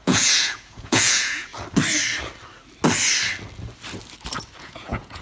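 A beagle letting out short, breathy bursts while being played with, four in a row about a second apart, each starting sharply and trailing off in a hiss.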